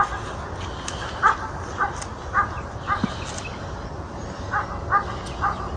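A dog barking: about eight short barks, five in quick succession, then a pause, then three more.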